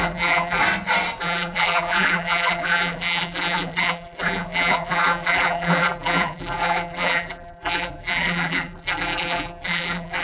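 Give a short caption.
The rusty steel exhaust pipe of a Toyota Prius being scrubbed back and forth by hand with an abrasive.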